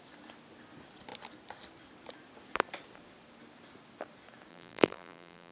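Small plastic clicks and scrapes of a Samsung USB adapter being pushed into a tablet's port and handled, with two sharp clicks about two and a half and five seconds in, the second the loudest.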